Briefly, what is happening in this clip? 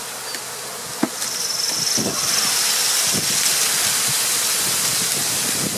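Honey bees buzzing steadily around an open hive.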